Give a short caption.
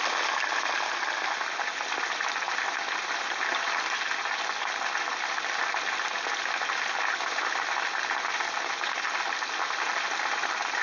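Chicken pieces shallow-frying in hot oil in a frying pan: a steady sizzle with dense, fine crackling from the bubbling oil.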